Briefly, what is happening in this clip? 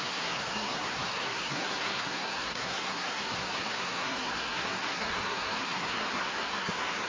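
Steady rushing of a mountain stream, water pouring over a check dam into the pool below.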